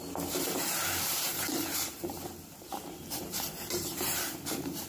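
Slotted spoon stirring soya chunks in a stainless steel pot of boiling water, scraping against the pot over the bubbling of the boil; loudest about half a second in, then fainter.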